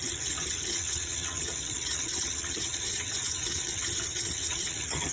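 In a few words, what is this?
frying food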